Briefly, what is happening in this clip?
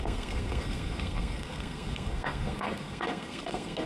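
Pieces of catfish frying in a pan, with a utensil clicking against the pan a handful of times as they are stirred.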